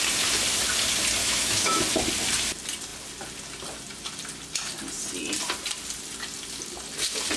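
Egg-soaked French toast slices sizzling on an electric griddle. The sizzle is a loud, dense hiss that drops sharply about two and a half seconds in to a quieter sizzle with scattered crackles. Near the end a spatula scrapes under a slice to flip it.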